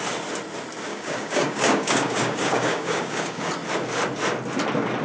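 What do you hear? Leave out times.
Steel pallet carrying a heavy power hammer scraping and grinding across a trailer's steel mesh deck as a winch drags it.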